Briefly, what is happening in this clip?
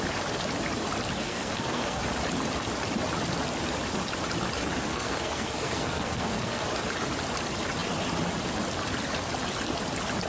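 A steady, even hiss that sounds like running water or rain.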